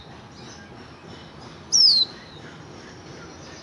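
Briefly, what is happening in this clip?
Young caged finch twittering softly in scattered short chirps.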